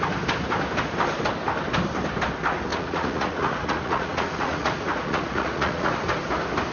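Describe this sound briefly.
A.K. Robins flood-style washer and incline cleated belt conveyor running, with a steady rhythmic clacking from the machine over the hiss and splash of water from the spray bars.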